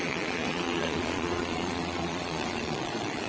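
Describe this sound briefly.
Swollen stream in flood after heavy rain, its turbulent brown water rushing past in a steady, unbroken wash of noise.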